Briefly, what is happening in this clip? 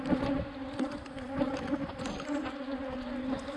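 A mass of Africanized honey bees buzzing around an opened hive: a steady low hum with evenly spaced overtones, with scattered light knocks over it.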